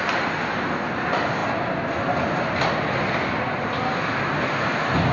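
Live ice hockey play in an indoor rink: a steady wash of skates on the ice and arena noise, with a few sharp clacks about half a second, a second and a half, and two and a half seconds in.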